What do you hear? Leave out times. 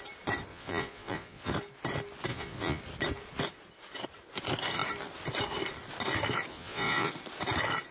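Metal-bladed hand digging tool chopping into dry, stony soil.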